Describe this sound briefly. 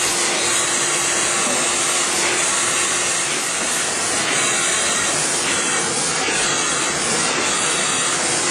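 Kase Equipment nine-colour dry offset cup and pail printer running: a loud, steady machine noise with a strong airy hiss and a constant low hum.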